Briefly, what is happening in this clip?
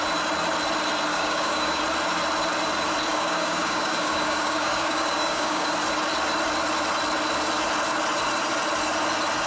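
Horizontal metal-cutting bandsaw running steadily as its blade cuts through a rusty flat steel bar.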